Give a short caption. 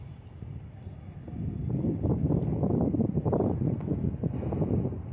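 City street ambience with traffic.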